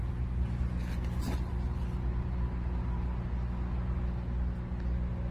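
A steady low mechanical hum, with a short hiss about a second in.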